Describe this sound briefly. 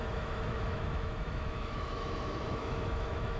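Wind buffeting the microphone and tyre noise from a Sur-Ron X electric dirt bike cruising at a steady speed on asphalt, with the constant whine of its electric motor.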